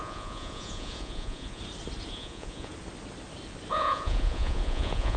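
Two short, steady elk calls blown on a mouth diaphragm call, about four seconds apart, followed by low rumbling noise.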